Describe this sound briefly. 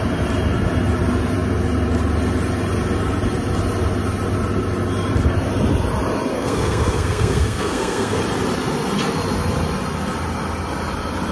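Potato fries deep-frying in a wok of hot oil, a steady loud sizzling.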